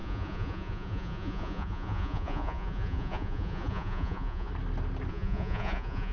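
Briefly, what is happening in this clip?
Tow truck's engine idling steadily.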